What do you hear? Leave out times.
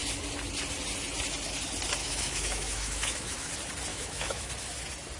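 A steady high hiss, with a few scattered light taps and clicks of footsteps on a paved walkway.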